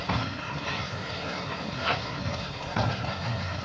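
Food sizzling faintly in a pan, with four light clicks of a utensil spread through.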